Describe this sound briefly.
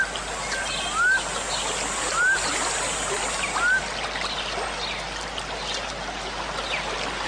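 Steady sound of flowing water, like a stream.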